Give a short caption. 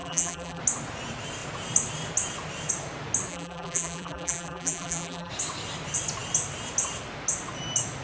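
Small woodland birds calling.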